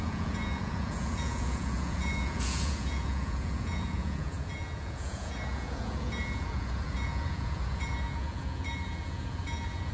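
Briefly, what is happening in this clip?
Amtrak GE Genesis diesel locomotives hauling a passenger train past at low speed: a steady low diesel rumble.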